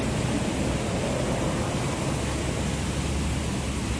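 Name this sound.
car wash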